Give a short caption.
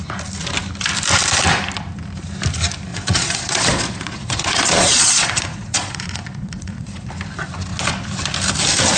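A Corgi tearing and chewing a sheet of corrugated cardboard with its teeth: irregular ripping tears with crinkling in between.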